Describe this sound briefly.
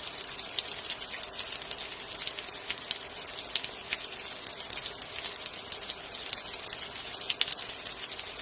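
Light rain falling steadily: an even, high hiss with many separate drops ticking through it.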